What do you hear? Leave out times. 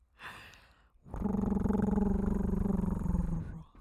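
A dog makes two low, drawn-out groaning calls close to the microphone.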